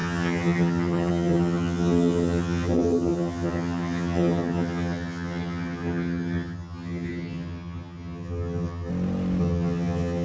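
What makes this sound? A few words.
ATV engine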